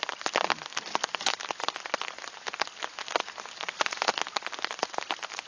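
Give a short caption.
Steady rain pattering on a fabric umbrella just overhead: a dense, irregular patter of individual drops.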